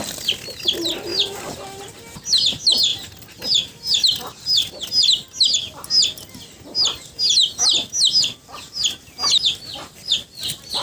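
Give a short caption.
Chickens calling.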